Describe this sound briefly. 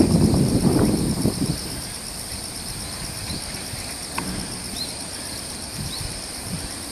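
A chorus of insects keeps up a steady, high-pitched, finely pulsing chirring at two pitches.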